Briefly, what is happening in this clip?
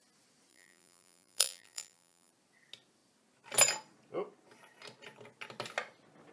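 Steel gears and shafts of a lathe apron gearbox clinking and clicking as they are handled and fitted together by hand.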